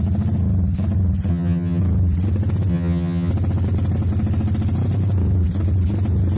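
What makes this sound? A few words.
motorcycle engine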